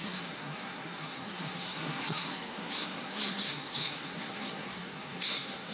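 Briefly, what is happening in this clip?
Wild birds chirping and calling in short, high notes scattered throughout.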